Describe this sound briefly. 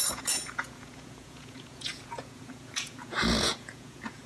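A man quietly chewing a cold mouthful of shredded cabbage-and-beet sauerkraut.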